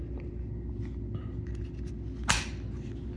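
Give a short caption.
Camera handling noise in a quiet room with a steady low hum.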